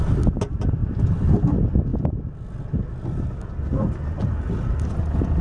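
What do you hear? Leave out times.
A steady low motor hum with scattered knocks and clicks over it.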